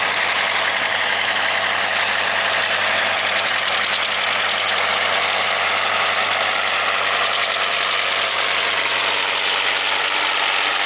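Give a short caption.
John Deere 4320's turbocharged six-cylinder diesel engine running steadily under load as the tractor pulls a plow, with some rise and fall in pitch in the later part.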